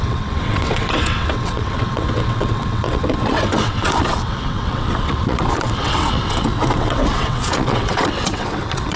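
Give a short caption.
Scattered plastic clicks and knocks from hands working on an RC basher's chassis, tightening it up, over a steady low rumble.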